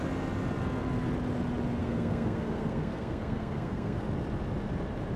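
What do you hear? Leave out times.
2023 Honda CBR650R's inline-four engine, heard from the rider's seat over wind noise.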